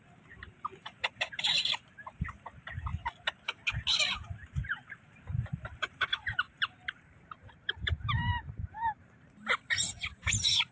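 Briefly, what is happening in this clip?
Short animal calls, each rising and falling in pitch, repeated many times and in quick runs of four or five, with a few short crackling rustles.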